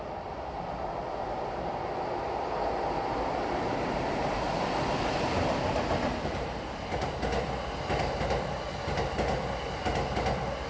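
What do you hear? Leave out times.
EF81 electric locomotive hauling a rake of E26 Cassiopeia coaches passing at speed.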